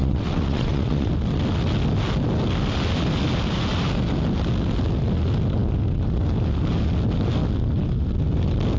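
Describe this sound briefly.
Steady rushing of the freefall airstream buffeting a helmet-mounted camera's microphone during a skydive, loud throughout.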